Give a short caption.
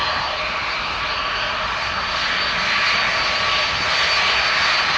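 Jet airliner engines running close by.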